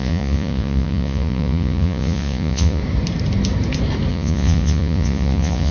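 Small clicks and light rattles of toy-figure parts being handled and pressed into peg holes, sparse at first and more frequent in the second half.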